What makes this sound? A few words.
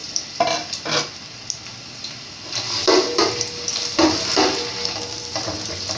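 frying onions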